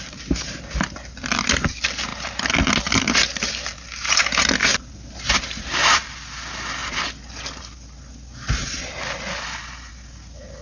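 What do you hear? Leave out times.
Gloved hands squishing and swirling thick soapy paste, giving a dense run of irregular wet crackles and squelches as the bubbles in the paste pop.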